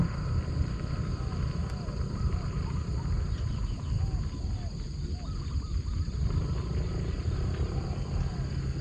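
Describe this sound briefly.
Steady insect chorus of several high trilling tones over a low rumble.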